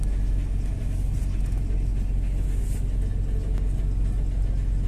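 Steady low rumble of a moving road vehicle, engine and tyre noise heard from inside the cabin.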